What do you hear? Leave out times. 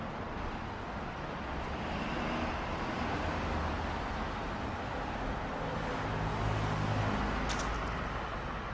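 Cars passing on a street.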